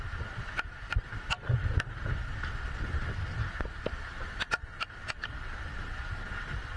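Rain on a phone filming in the open: a steady low rumble of wind and rain on the microphone, broken by irregular sharp taps of drops hitting the phone. A steady high hum runs underneath.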